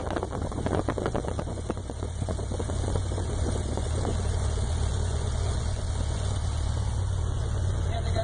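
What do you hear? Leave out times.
Piston engine of a single-engine high-wing light aircraft running steadily at low power while taxiing, heard inside the cabin as a steady low drone.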